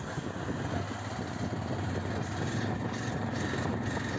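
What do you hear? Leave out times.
A vehicle's engine running steadily as it is driven along a dirt track, heard as a continuous low hum under a loud, even rush of noise.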